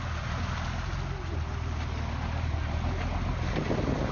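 Lifted Jeep Cherokee's engine running with a steady low rumble as the vehicle wades slowly through deep river water, with water washing around the body. The low sound turns more uneven about three and a half seconds in.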